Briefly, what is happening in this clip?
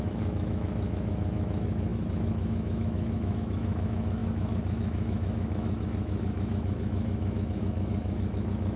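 Spartan Executive's Pratt & Whitney R-985 Wasp Junior nine-cylinder radial engine idling steadily, propeller turning.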